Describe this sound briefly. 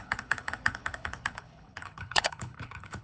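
Yunzii YZ68 mechanical keyboard being typed on.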